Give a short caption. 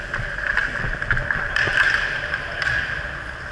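Inline skate wheels rolling and scraping on a plastic sport-court rink floor in surges as the player strides, with scattered sharp clicks of hockey sticks and puck.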